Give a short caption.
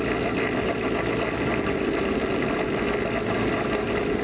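Twin small engines of a Lazair III ultralight running steadily at low power while the aircraft taxis on the ground.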